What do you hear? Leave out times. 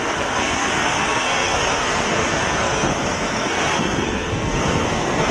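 Airbus A321-231's IAE V2500 turbofan engines on final approach: a steady rushing noise that grows louder as the jet comes closer.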